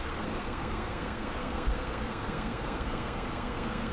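Steady background hiss with a faint even hum, and one soft low thump about two seconds in.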